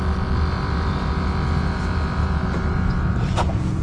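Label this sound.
rumble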